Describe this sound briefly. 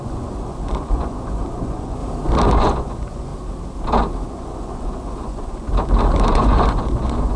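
Road and cabin noise of a vehicle driving through city traffic.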